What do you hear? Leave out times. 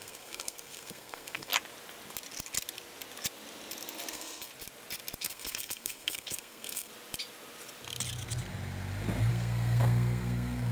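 Hand tools and metal parts clicking and clinking as connections under the hood are refastened.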